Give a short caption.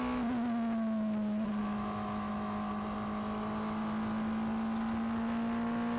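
Onboard engine sound of an FIA Formula Two single-seater's turbocharged four-cylinder at racing speed.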